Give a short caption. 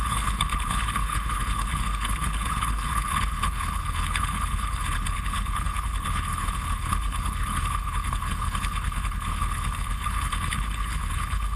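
Series 5 Kitfox light aircraft's engine and propeller running steadily, heard from inside the open-framed cockpit as a loud, even drone with a steady high hum above it.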